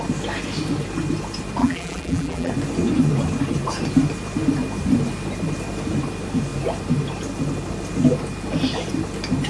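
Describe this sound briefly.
Hot water poured slowly from a ceramic teapot into a paper drip-bag coffee filter, with brewed coffee dripping through into a glass cup: faint, irregular small drips and trickles.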